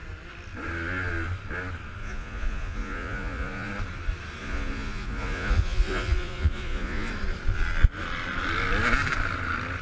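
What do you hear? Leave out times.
KTM 200 EXC two-stroke single-cylinder dirt bike engine, its revs rising and falling as it is ridden around a motocross track. It is heard muffled from a helmet-mounted camera.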